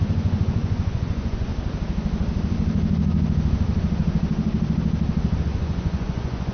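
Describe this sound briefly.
A cat purring.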